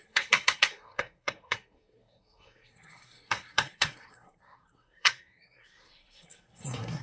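Small plastic jelly mould knocked and tapped against a plate to free a set raindrop cake: a quick run of sharp taps, about four or five a second, then a few single taps, and a duller, heavier thump near the end.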